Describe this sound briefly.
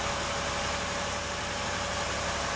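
Carbureted 383 cubic-inch Chevrolet small-block stroker V8 cold-starting.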